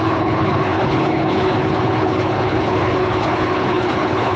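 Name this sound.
diesel locomotive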